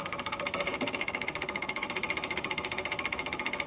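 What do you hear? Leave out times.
Magnetic stirrer running, its stir bar clattering against the bottom of a square bottle of tris buffer in a fast, even rattle while the buffer is mixed for pH adjustment.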